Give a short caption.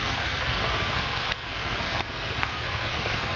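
Trials motorcycle engine.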